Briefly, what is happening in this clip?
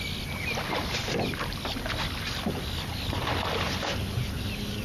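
Waterfowl calling over open water.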